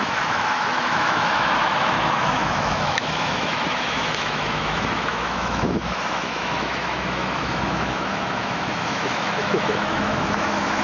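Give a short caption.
A line of cars passing close by, one after another, on a wet road: tyre hiss and engine noise.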